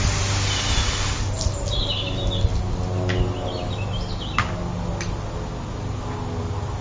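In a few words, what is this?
fire extinguisher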